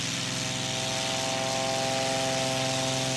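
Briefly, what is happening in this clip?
Fletcher FU24-950 topdressing plane's engine and propeller running as it taxis past on the grass strip. The plane has a 400 hp Lycoming flat-eight engine.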